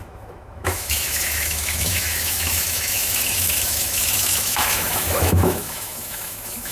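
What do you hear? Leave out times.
Kitchen sink tap running, its water splashing steadily onto raw beef in a stainless steel sink.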